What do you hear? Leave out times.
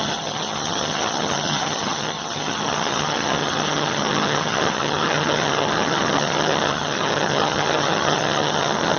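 Rushing water of a waterfall and its stream running over rocks, carrying a really high volume of water.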